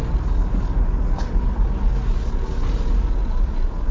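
Steady low rumble inside a ferry, from the ship's engines and ventilation, with a few faint knocks.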